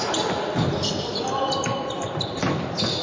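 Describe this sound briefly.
Indoor ball game in a sports hall: repeated ball thuds and bounces on the court floor, with players' and spectators' voices echoing in the hall.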